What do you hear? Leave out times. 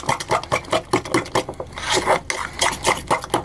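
Metal fork beating butter into icing sugar in a ceramic bowl to make buttercream frosting, clinking and scraping against the bowl. It starts with a few light scrapes.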